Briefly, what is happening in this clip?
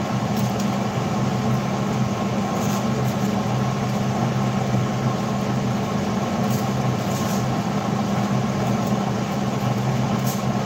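Steady machine hum: a constant low drone with an even hiss over it, unchanging throughout, with a few faint light clicks.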